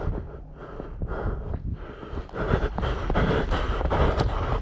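A person breathing hard while walking through snow, with short crunching footsteps. The breathing and footfalls grow louder and closer together about halfway through.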